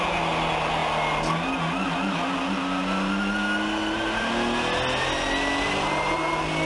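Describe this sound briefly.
Porsche race car engine heard from inside the cockpit, accelerating hard from about 65 to 158 mph.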